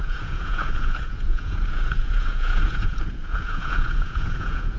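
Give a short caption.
Wind buffeting the camera's microphone and skis sliding over snow during a downhill run.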